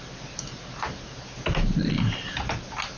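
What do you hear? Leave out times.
A handful of separate sharp clicks from a computer mouse and keyboard, spaced irregularly.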